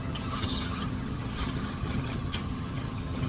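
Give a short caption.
Steady low hum of machinery coming from a neighbouring house, with scattered soft clicks and smacks of grapes being bitten off the bunch and chewed close to the microphone.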